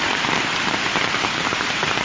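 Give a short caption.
Heavy rain falling steadily: a dense, even hiss with many separate drop hits close by.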